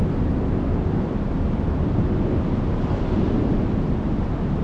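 Steady low rumbling noise of wind buffeting the microphone outdoors, even throughout with no distinct events.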